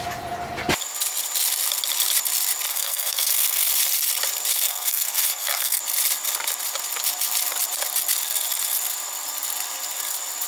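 Crinkling and rustling of a plastic vacuum bag being handled and smoothed over a tabletop, many small crackles, with a faint steady high whine behind them.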